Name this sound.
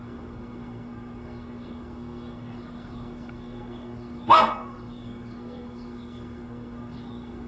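dog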